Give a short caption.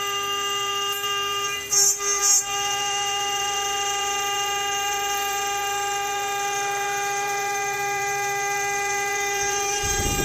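CNC router spindle running with a steady, even-pitched whine while an end mill cuts a slot in metal plate, with a rough cutting noise under the whine.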